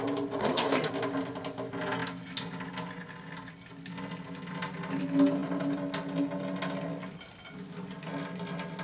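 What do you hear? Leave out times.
Water running out of an upturned plastic water bottle into a stainless steel sink, a steady splashing stream. The bottle has partly frozen into slush after being supercooled, and the liquid left in it is what drains out.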